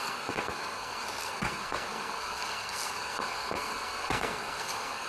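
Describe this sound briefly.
Fireworks going off.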